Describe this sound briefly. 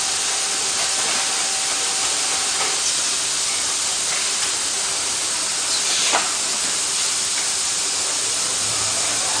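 Automated pallet load-securing line running: a steady hiss of machinery, with a few clicks.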